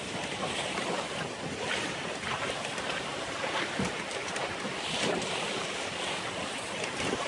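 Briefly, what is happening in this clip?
Wind buffeting the microphone over the rush of choppy water along the hull of a small sailboat under sail, with irregular louder splashes as the boat meets the chop.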